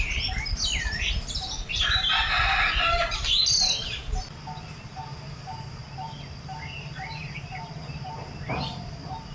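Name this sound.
rooster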